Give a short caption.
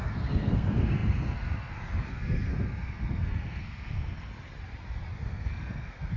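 Wind buffeting an outdoor microphone: a loud, uneven, gusting low rumble with a rushing hiss above it that swells a couple of times.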